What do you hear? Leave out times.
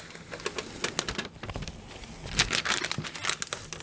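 Aluminium foil tape being handled and smoothed down by a gloved hand, crinkling and rustling irregularly.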